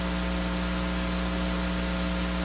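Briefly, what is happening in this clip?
Steady electrical mains hum with a stack of its overtones and a faint hiss under it.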